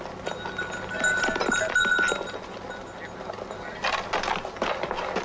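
Boots scuffing and crunching on stony ground, a quick run of footsteps about four seconds in. Earlier, from about half a second in, a high thin ringing tone holds for about two seconds over light clicks.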